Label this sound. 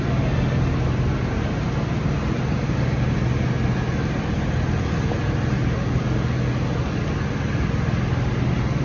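ambient hum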